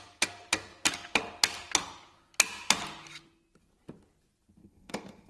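Hammer blows on a screwdriver used as a punch, knocking the rear engine mount bolt out through a pit bike engine's mounts: sharp strikes about three a second, a short pause, then a few more near the end.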